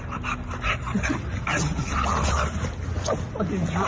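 A dog making a few short whimpers and yips while play-wrestling with a person.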